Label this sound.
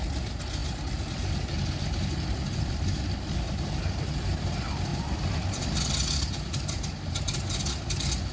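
aircraft engine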